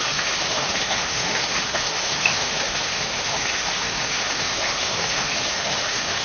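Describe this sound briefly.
Running water: a steady, even rush with no breaks or pauses.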